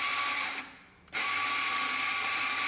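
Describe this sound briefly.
CG-800 electric espresso grinder grinding coffee fine, at its espresso setting, into a portafilter.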